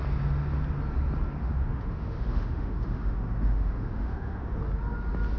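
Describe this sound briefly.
City road traffic.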